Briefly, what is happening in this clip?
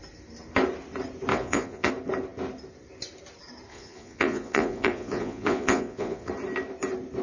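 Coriander seeds roasting in a hot iron kadai, crackling and popping.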